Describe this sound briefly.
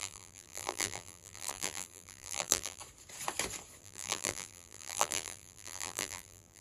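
A deck of tarot cards being shuffled by hand.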